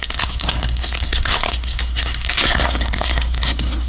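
Foil wrapper of a Magic: The Gathering booster pack crinkling as it is torn open and pulled off the cards, with dense crackling that thins out near the end.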